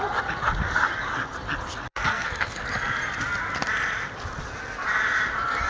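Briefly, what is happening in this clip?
Belgian Shepherd dogs (a Groenendael and a Tervueren) making dog sounds as they play, in short irregular bursts.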